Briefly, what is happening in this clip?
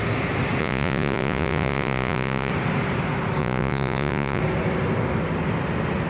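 Steady hum and hiss of aquarium equipment running, with a thin steady high tone above it.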